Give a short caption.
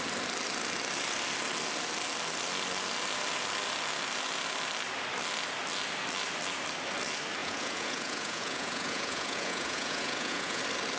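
Small combustion model engine of a radio-controlled pulling tractor running steadily.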